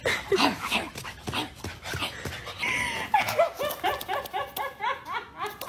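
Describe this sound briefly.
A dog whimpering and yipping in short high cries.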